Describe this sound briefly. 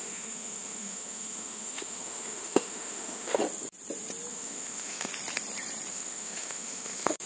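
Steady, high-pitched insect drone of forest crickets or cicadas, with a few soft rustles and sharp clicks from a backpack's straps and buckles being handled.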